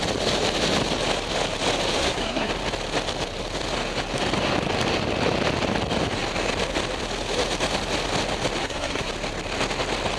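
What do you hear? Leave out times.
Strong wind of over 30 mph buffeting the microphone on a tower top, a dense rushing noise that surges in gusts.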